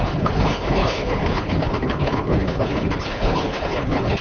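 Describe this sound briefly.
Flywheel-driven mechanical power press running steadily with a low hum, over a constant clatter of steel hooks being handled.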